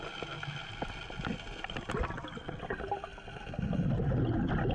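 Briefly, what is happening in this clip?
Scuba diver breathing through a regulator underwater.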